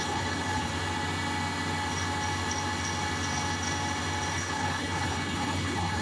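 Ganesh CNC tool-room lathe running a turning cycle on a small 6061 aluminum part, cutting dry without coolant: a steady machine hum and whine with several constant tones, with faint short high tones in the middle as the tool cuts.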